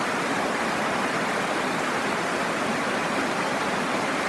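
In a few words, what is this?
stream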